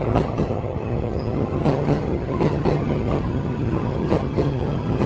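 JR Shikoku 8600 series electric limited-express train pulling into a station platform: a steady rumble of the running gear with repeated sharp clacks of the wheels passing over rail joints.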